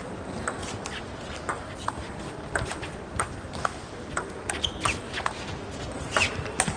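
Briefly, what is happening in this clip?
Table tennis doubles rally.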